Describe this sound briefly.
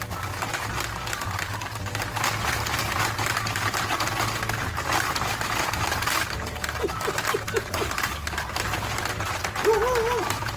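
Plastic Hungry Hungry Hippos game clacking and rattling as its hippo levers are hammered rapidly by hand, a dense, irregular run of sharp clicks.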